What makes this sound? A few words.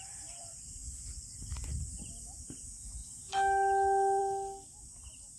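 chime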